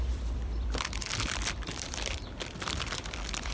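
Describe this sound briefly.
Thin plastic wrapper of an ice cream lollipop crinkling as it is peeled open by hand.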